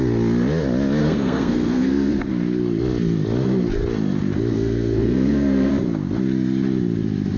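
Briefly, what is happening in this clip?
2007 Honda CRF250R's four-stroke single-cylinder engine under hard riding on a dirt track, its pitch repeatedly winding up and dropping off as the throttle is opened and closed through corners and straights.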